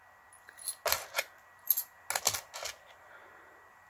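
Small beaded stitch markers clicking together as they are handled and dropped into a small organza drawstring bag: a few faint clicks in three or four short groups between about one and three seconds in.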